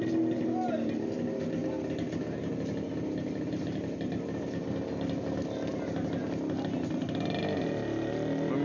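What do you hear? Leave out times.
Street traffic: motor vehicle engines, motorcycles among them, running steadily close by, with voices mixed in.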